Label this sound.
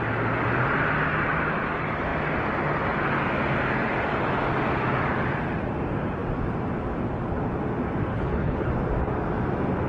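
jet airliner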